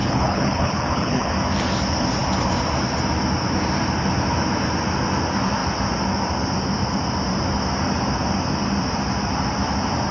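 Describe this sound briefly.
A steady, high-pitched chorus of crickets.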